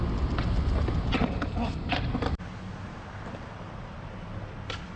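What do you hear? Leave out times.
Skateboard wheels rolling with a low rumble.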